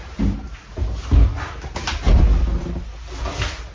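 Footsteps, a dull thump about once a second, with handling noise from a handheld phone.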